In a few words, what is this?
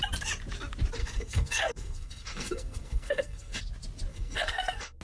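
laughter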